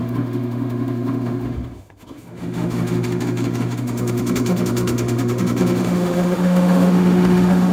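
Wood lathe spinning an apple wood handle blank while a hand-held turning tool cuts it: a steady motor hum under the rasp of the tool on the wood. The cutting breaks off briefly about two seconds in, then resumes with a fast, even, rhythmic chatter as the tool takes down the bowed, out-of-round half of the blank.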